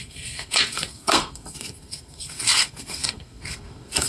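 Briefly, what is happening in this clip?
Paper inserts and cardboard packaging handled and pulled apart: scattered short rustles, scrapes and tearing sounds with quiet gaps between them.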